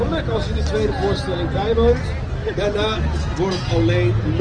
Zoom H2 recorder with SP-TFB-2 binaural microphones.
The Hague, Netherlands, 7 July 2011